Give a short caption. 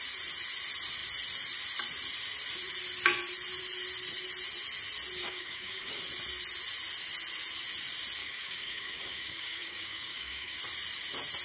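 Gas welding torch flame hissing steadily as filler rod is melted into a cast aluminium motorcycle engine case, with a few sharp pops.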